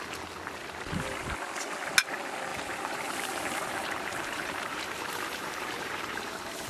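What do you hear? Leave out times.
Fish and potato curry sizzling in a pan just after the fish go in, stirred, with a few sharp knocks of the utensil against the pan.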